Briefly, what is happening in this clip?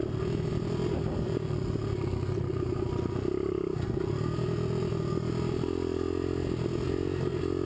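Dual-sport motorcycle engine running at trail speed, its pitch rising and falling again and again as the throttle is opened and closed through gear changes.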